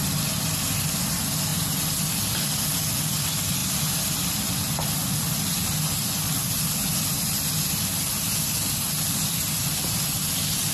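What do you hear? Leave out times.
Pork pieces, onion rings and garlic sizzling steadily in hot oil in a nonstick frying pan, over a low steady hum.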